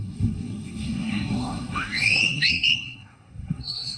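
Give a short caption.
Baby macaque giving high-pitched cries.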